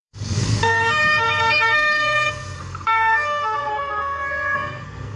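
A brass horn played by a roadside spectator blasts two short fanfare phrases of quick stepped notes, the second starting about three seconds in. A motorcycle engine rumbles low underneath.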